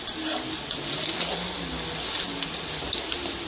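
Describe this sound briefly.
Spatula scraping and clacking against a kadai, with many sharp clicks, while fish pieces and prawns sizzle in hot oil.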